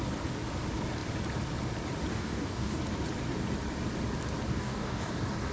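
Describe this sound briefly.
River water rushing steadily.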